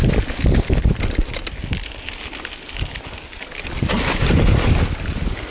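Mountain bike riding down a dirt woodland trail: low rumble of tyres and wind buffeting the camera microphone, with a stream of clicks and rattles from the bike over rough ground. The rumble surges in the first second and a half and again about four seconds in.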